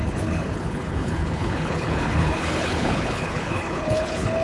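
Hong Kong double-decker tram running along street track, heard from inside: a steady low rumble of wheels on rail, with a thin whine rising slowly in pitch near the end.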